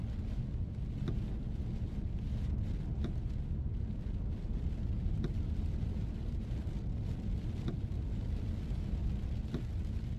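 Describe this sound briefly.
Heavy rain falling on a car as it drives, with many sharp individual drop ticks over a steady low rumble of the car on the road.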